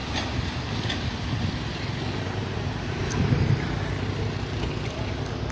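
An engine running steadily with a low hum, with voices talking over it.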